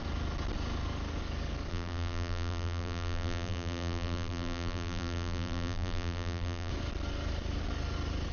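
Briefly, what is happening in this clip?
Engine of a vehicle driving at steady speed, heard loud from inside its cab as a deep steady hum with road noise.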